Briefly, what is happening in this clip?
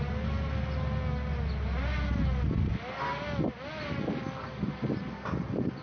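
Caterpillar 320C L long-reach excavator working: diesel engine drone under a hydraulic whine whose pitch bends up and down as the arm moves.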